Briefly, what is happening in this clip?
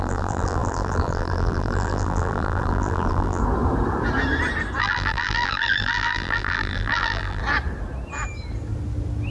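Wild geese honking.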